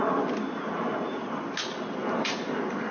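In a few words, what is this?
rifle handling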